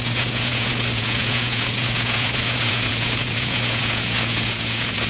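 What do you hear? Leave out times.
Honda Grom MSX125's small single-cylinder four-stroke engine running steadily at speed.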